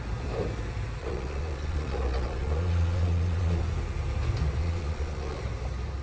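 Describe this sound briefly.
Komatsu crawler bulldozer's diesel engine running under load, its steel tracks clanking and rattling.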